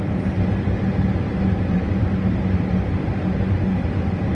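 Biological safety cabinet's blower fan running: a steady rush of air with a low hum.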